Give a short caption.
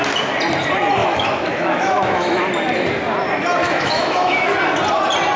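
Basketball game sounds: a steady hum of crowd chatter, with a ball being dribbled on the hardwood court and scattered sharp knocks and short high squeaks.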